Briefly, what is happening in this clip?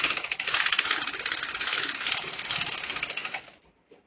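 Sewing machine stitching a straight seam, a fast, even mechanical clatter of stitches.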